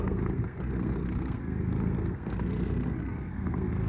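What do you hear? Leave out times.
Long-haired domestic cat purring steadily.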